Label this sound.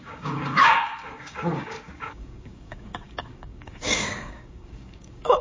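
dog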